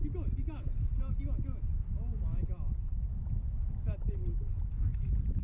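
Wind buffeting the microphone in a steady low rumble over choppy water, with voices speaking indistinctly through it.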